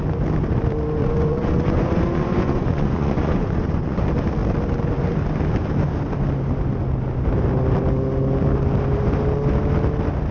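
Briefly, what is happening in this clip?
Motorcycle at highway speed: steady, loud wind rush over the microphone under a steady low engine hum, with an engine note that climbs in slow rises again and again.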